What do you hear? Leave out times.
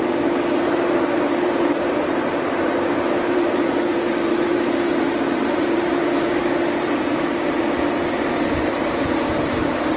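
Steady mechanical hum with one constant mid-pitched tone over a noisy rushing background.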